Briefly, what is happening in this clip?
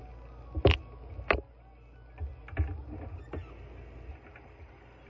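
Dishes being washed by hand in a sink: a sponge scrubbing, with a run of clinks and knocks of glass and metal dishes against each other and the sink.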